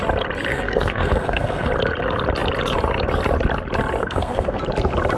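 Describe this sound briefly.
Underwater camera audio: water rushing and gurgling past the housing, with scattered clicks and bubbling, as a freediver swims up toward the surface.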